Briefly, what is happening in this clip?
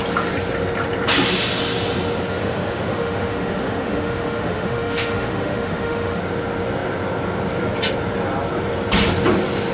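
Train toilet flushing into its stainless-steel bowl: several separate hissing surges of rinse water.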